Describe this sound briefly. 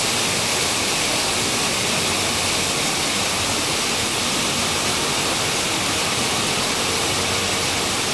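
Steady rain falling on pavement: an even, bright hiss with no separate drops or other events standing out.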